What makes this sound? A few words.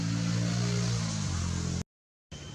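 engine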